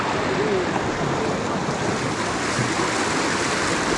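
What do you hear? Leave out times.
Stream water rushing steadily at a shallow crossing, its tone shifting a few times along the way.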